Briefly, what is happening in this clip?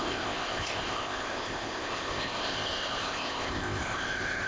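Steady running of truck engines and a grain conveyor, with the constant rush of paddy rice pouring down a chute onto a heap in a cargo boat's hold.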